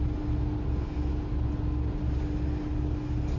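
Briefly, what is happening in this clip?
Diesel railcar engine running steadily at a standstill, with a constant hum, heard from inside the front car.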